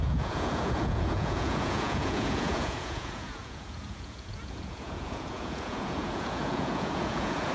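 Small waves breaking and washing up a sandy beach: the hiss of surf swells over the first three seconds, eases off, then builds again near the end. Wind buffets the microphone with low rumbles near the start.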